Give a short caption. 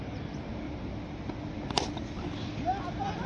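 Outdoor cricket-ground ambience: faint, distant voices of players calling over a steady background noise.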